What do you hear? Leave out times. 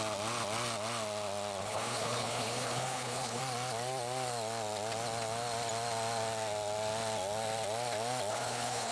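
CY50 folding mini tiller's small petrol engine running hard as its four rotary tines churn through soil and weeds.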